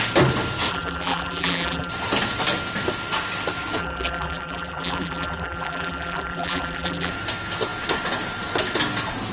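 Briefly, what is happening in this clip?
CNC machining centre drilling deep holes into a metal block without coolant, with chips rattling and clicking against the machine guarding over a steady high whine.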